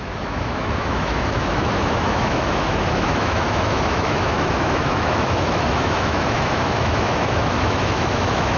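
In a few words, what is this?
car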